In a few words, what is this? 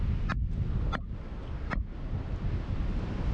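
wind, knife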